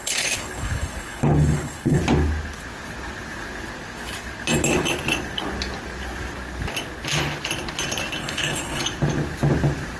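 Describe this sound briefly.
Metal clinks and knocks of a toothed wood-carving disc and its flange being handled and fitted onto an angle grinder's spindle, with the grinder set down and moved on a wooden bench. The knocks come irregularly.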